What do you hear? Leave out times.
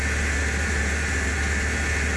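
1989 Yamaha Phazer snowmobile's 485 cc two-stroke twin running steadily at half throttle as the sled cruises over snow, with a strong low rumble and no big changes in revs.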